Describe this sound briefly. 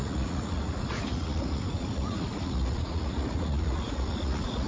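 Crickets and other insects chirping: a regular pulsing chirp and a steady high-pitched trill over a low background rumble.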